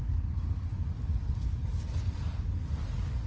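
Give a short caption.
Steady low rumble of wind on the microphone, with a few faint clicks as the dug-up sword and soil are handled.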